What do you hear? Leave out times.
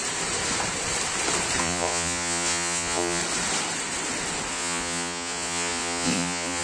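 Heavy rain mixed with hailstones pelting wet tiles, a dense, steady hiss with the odd faint tick.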